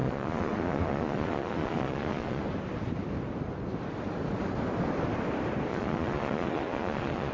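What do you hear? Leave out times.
Small Mediterranean waves washing onto the shore.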